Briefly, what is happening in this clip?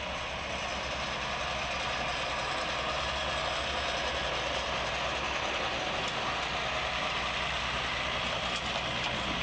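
1993 International 8100 single-axle dump truck's diesel engine running as the truck drives slowly around in a loop.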